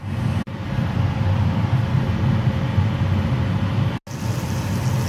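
A steady low hum, with no clear events in it. It cuts out briefly twice: about three quarters of half a second in, and again about three and a half seconds in.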